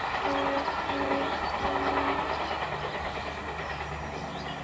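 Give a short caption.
Passenger train hauled by a WDM-3A Alco diesel locomotive pulling away, its running noise steadily fading.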